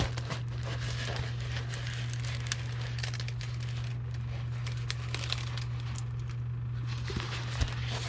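Light crinkling and rustling as a diamond painting canvas and its plastic packaging are handled, scattered small crackles over a steady low hum.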